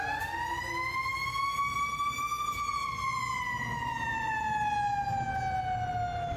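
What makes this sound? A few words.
fire truck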